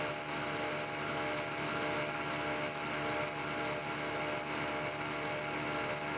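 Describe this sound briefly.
Milling machine spindle running at its top speed, about 4,255 rpm, while a 3/32-inch end mill cuts a slot 30 thousandths deep in a metal part. A steady mechanical hum of many held tones.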